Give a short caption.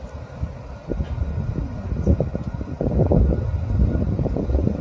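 A stopped vehicle's engine idling with a steady low hum.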